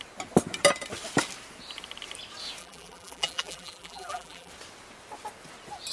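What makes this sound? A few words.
utensils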